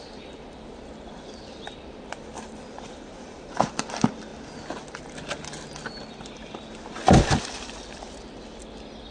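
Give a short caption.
Dry sticks and branches being pulled aside and dropped.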